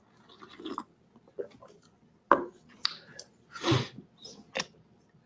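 A person drinking from a paper cup close to the microphone: several short sips and swallows with lip smacks and small clicks of the mouth, spread through the few seconds.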